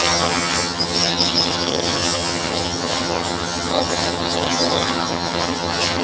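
Steady outdoor background noise with faint, scattered bird chirps, and a single sharp click near the end.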